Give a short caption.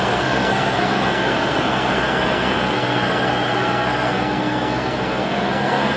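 The RK 74 tractor's 74-horsepower turbo diesel engine runs steadily as the tractor drives about.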